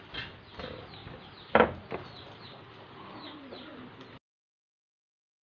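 Background chickens clucking and small birds chirping in short, quick chirps, with one short loud sound about one and a half seconds in. Then the sound cuts out completely to silence for the last two seconds.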